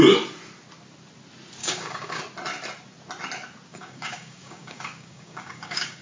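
A loud belch, under a second long, from gas after a beer has been downed quickly. It is followed by a run of faint short clicks and rustles.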